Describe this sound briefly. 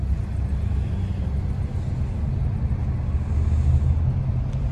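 A steady low rumble.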